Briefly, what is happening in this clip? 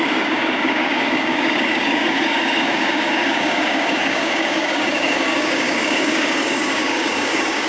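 Steady engine-like mechanical drone with a high whine.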